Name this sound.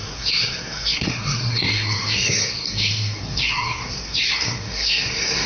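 animal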